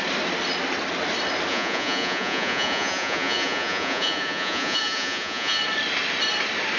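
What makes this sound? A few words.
train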